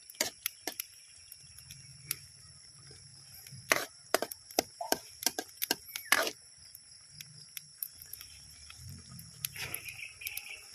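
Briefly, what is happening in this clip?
Metal ladle stirring cooking food in an aluminium pot, knocking and scraping against the pot's sides in irregular clinks, some in quick clusters.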